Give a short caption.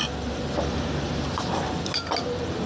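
Metal spoon and fork clinking against seafood shells and a plate while eating, about ten short sharp clinks at uneven intervals, over a steady low background hum.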